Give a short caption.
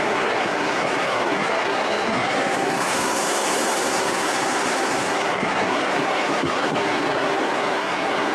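Double-deck TER electric multiple units running past on the tracks, a steady rail rumble with wheels clicking over rail joints.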